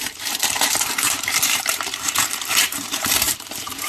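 A shipping tube for a rolled diamond painting canvas being opened by hand: crinkling plastic wrap with a run of irregular sharp clicks and snaps, the loudest a little before three seconds in.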